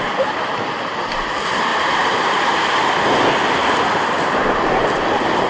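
Small sea waves breaking and washing up a pebble beach: a loud, steady rush of surf and foam that swells slightly mid-way.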